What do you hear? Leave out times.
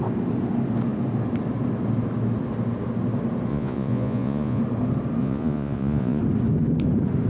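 A JR 113 series electric multiple unit standing at a station platform, giving a steady low hum.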